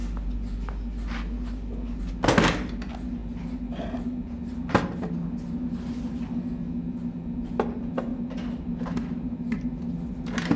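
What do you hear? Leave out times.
Metal tools and parts clinking and clattering as they are handled at a workbench, over a steady low hum.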